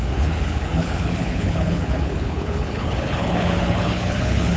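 Motorcade vehicles, a large truck and an ambulance among them, driving past close by with engines running and tyre noise; the sound swells slightly near the end.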